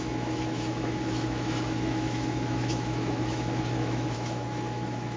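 Steady electrical hum of aquarium equipment, air pumps and filters running on the tank racks, with a few faint clicks and rustles from bags and boxes being handled.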